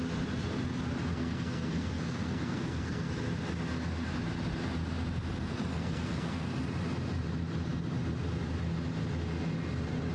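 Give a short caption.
Double-stack container well cars rolling past at close range: a loud, steady rolling noise of steel wheels on rail that does not let up.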